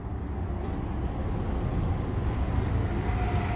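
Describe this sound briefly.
City bus engines running with a steady low hum.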